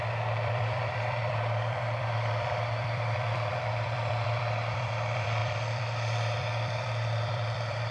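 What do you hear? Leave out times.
Cotton picker working the field, heard as a constant low engine drone with an even hiss above it, unchanging throughout.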